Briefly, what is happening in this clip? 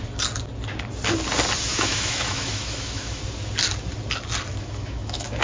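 Crisp crunching of Doritos tortilla chips being bitten and chewed, with the foil chip bag crinkling under a hand. Sharp crunches come in scattered bursts.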